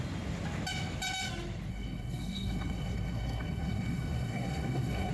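Street traffic noise with two short toots of a vehicle horn, about a second in.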